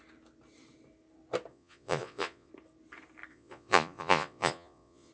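Hand rummaging in a clear plastic organiser box of solder-seal wire connectors: about six sharp plastic clicks and knocks in two clusters, the loudest about four seconds in, with soft rattling between.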